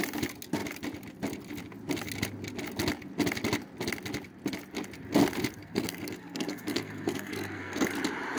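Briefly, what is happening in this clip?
Electric mobility scooter running along a concrete sidewalk with a steady hum, its body and front basket rattling and clicking over the pavement.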